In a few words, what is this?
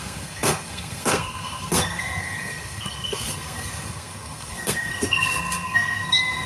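knocking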